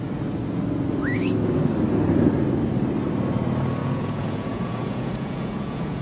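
City street traffic going by steadily, swelling in the middle, with a short rising whistle-like tone about a second in.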